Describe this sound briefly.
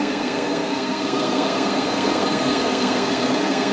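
CNC router spindle running with its dust extraction on, milling the MDF spoilboard: a steady high hum over the rush of the extractor.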